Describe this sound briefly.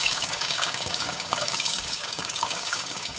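Chicken karaage pieces deep-frying in very hot oil in a saucepan: a steady sizzle full of small crackles and pops.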